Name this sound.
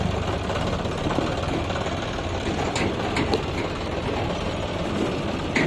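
tractor engine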